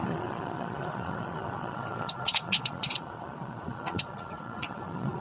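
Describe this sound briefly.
Light metallic clicks and rattles from a pump-action shotgun being handled and wiped down with a rag.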